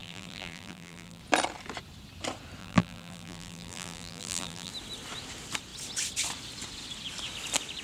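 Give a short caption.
Outdoor background with birds chirping, broken by handling noises.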